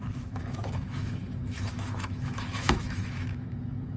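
Pages of a thick photo book being handled and turned, with light paper rustling and one sharp tap about two and a half seconds in, over a steady low hum.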